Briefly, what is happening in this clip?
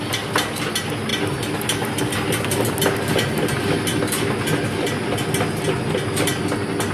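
ZP-9B rotary tablet press running.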